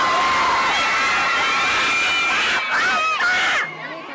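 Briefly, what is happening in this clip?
A crowd of young fans screaming and cheering, many high-pitched voices overlapping.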